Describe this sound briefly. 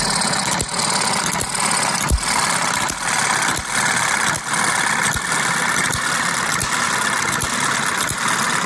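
Scratch-built Kerzel hit-and-miss model engine, a small single-cylinder, running.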